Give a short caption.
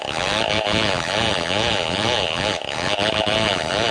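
Two-stroke chainsaw running at high revs as it cuts through a hardwood log, its pitch wavering up and down under the load of the cut.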